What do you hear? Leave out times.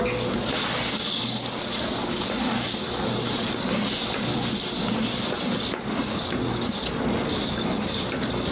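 Commercial dough mixer's hook churning sweet dough in a stainless-steel bowl, coarse pearl sugar crunching and rattling against the steel as it is kneaded in, over a low steady hum.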